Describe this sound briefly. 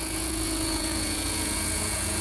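Radio-controlled scale Gazelle helicopter on T-Rex 600 mechanics in flight.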